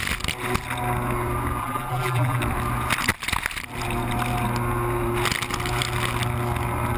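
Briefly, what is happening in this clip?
Yamaha GP1300R WaveRunner's three-cylinder two-stroke engine running low and steady.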